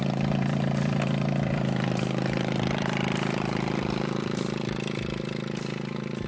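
Zero-turn riding lawn mower engine idling steadily, with no change in pitch, getting slightly quieter toward the end.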